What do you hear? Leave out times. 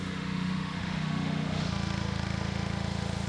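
Gas pressure washer engine running steadily while the foam cannon sprays water and foam with a hiss.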